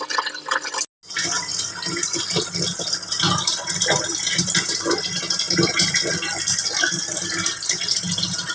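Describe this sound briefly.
Tomato fish curry bubbling at a simmer in a frying pan: a steady crackle of small pops and bubbles.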